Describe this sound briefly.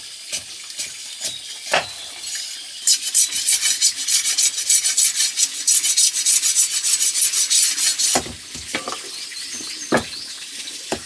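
Machete chopping and splitting bamboo on a wooden block: irregular sharp knocks.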